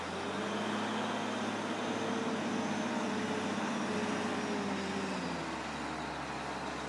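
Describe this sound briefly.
Case 621B wheel loader's diesel engine revving up and down as it digs and lifts its bucket.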